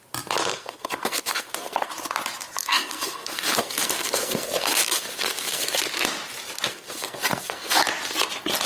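Scissors snipping open a small cardboard box, then thin plastic packaging crinkling and rustling with irregular crackles as it is pulled off a massager roller head.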